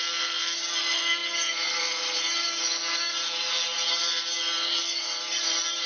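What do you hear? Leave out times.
Gas-engine plate compactor running over a freshly laid and sanded paver patio: a loud, steady engine-driven rattle as the vibrating plate settles the pavers into the base.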